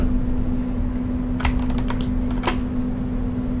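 Three light clicks of a computer keyboard and mouse, about half a second apart, as a Command-click is made, over a steady low electrical hum.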